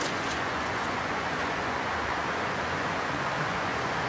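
Steady, even hiss of background noise, with a couple of faint ticks just after the start.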